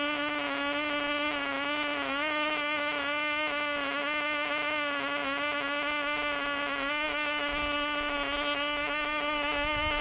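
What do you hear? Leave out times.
MP Jet .061 model aircraft engine running flat out on a test stand during break-in, a steady high-pitched buzz that wavers slightly in pitch.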